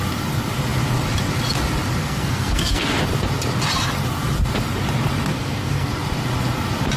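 A slotted spatula stirring chicken pieces, tomato and lemon slices in a non-stick pan: a few scattered scrapes and knocks, the loudest about two and a half seconds in, over a steady low hum.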